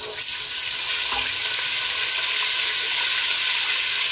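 Food frying in hot oil in a pot, a steady sizzle that starts abruptly just after the start, while a wooden spoon stirs it.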